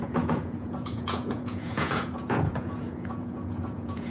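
Irregular taps, clicks and knocks of a stamping platform in use: an ink pad dabbed onto a clear stamp and the platform's hinged acrylic lid brought down onto the card. The loudest knocks come about two seconds in.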